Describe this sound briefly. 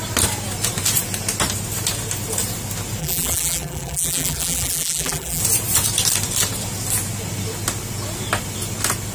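Hands working on a TV's plastic rear housing, pressing and smoothing strips of tape onto it: scattered light clicks, taps and short rubbing sounds on plastic.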